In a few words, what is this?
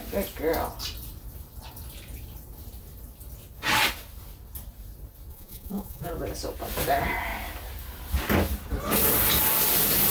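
shower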